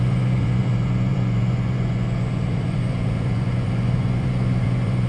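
Steady road and engine drone of a moving vehicle, heard from inside the cab.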